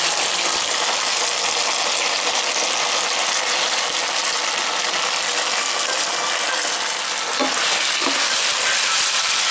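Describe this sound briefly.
Chicken thigh bites sizzling steadily as they simmer in a honey garlic sauce in the pan.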